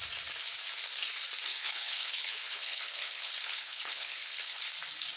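Curry leaves, chopped onion and panch phoran sizzling in hot oil in a kadhai for a tadka: a steady, even frying hiss.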